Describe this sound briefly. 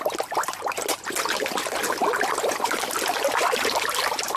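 Water trickling and bubbling in an uneven stream, with scattered small pops and swelling louder a couple of times.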